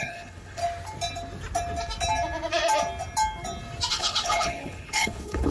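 Several goats bleating in a stable, short calls one after another, loudest about two and a half seconds in.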